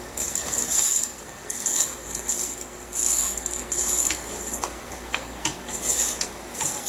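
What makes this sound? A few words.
hair clippers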